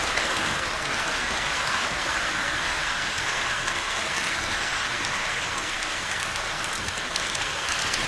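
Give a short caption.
O-scale three-rail model trains running, pulled by Industrial Rail 4-4-2 steam locomotives: a steady rolling hiss from the wheels on the track and the motors, holding an even level throughout.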